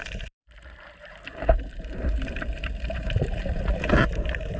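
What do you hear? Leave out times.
Underwater sound of a scuba diver breathing through a regulator.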